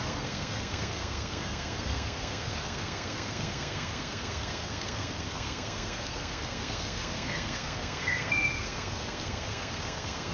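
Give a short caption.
Light, gentle rain falling steadily on trees.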